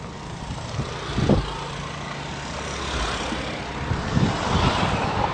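Motor scooters passing close by on the road, their engine and tyre noise swelling and fading over a few seconds, with a low rumble underneath and a thump about a second in.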